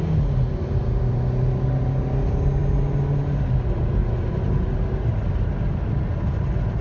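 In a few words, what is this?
car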